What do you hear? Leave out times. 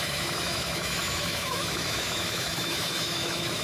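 RV slide-out room being driven outward by its mechanism: a steady mechanical hum with a faint high whine over it.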